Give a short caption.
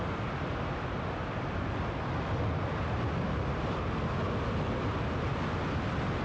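Large surf breaking on a rocky lava shore: a loud, continuous wash of breaking waves and churning whitewater.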